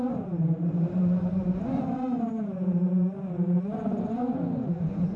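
Brushless motors and 5x4.5 propellers of a 5-inch FPV racing quadcopter (Cobra 2206 2100KV motors), heard from its onboard GoPro: a steady buzzing whine whose pitch swoops up and down several times as the throttle is punched and eased through turns.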